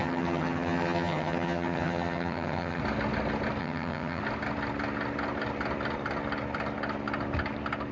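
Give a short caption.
De Havilland Canada DHC-2 Beaver floatplane's nine-cylinder Pratt & Whitney R-985 radial engine running as the plane taxis on its floats.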